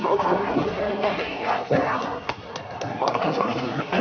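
Bowling alley din with people's voices talking and calling out, and a sharp knock about two seconds in, followed by a few light clicks.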